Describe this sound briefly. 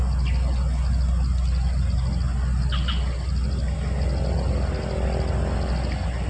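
A steady low rumble, loud and even throughout, with faint rapid high pulsing above it and a couple of short high chirps.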